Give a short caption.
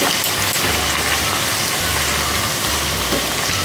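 A puri deep-frying in hot oil in a steel kadai.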